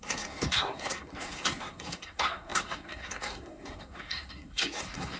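Light clicks and rustles of a USB cable and its plastic connector being handled and pushed through a gap in a PC case.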